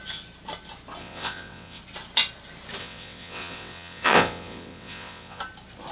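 Small metal and plastic clicks and rattles as a threaded gas cartridge and its adapter are unscrewed from a Campingaz lantern. About four seconds in comes one loud knock as the cartridge is set down on the workbench.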